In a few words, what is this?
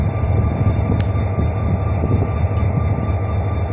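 diesel locomotive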